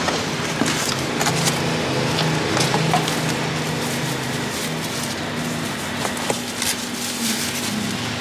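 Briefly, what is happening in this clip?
Steady hum of street traffic.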